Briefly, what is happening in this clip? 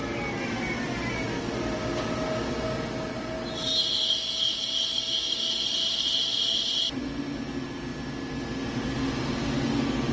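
Hankook PROTEC-9NC CNC lathe spindle winding down.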